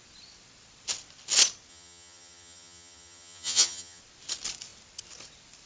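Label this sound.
leaf litter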